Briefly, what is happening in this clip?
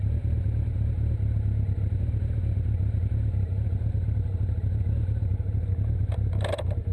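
Motorcycle engine running steadily at low road speed.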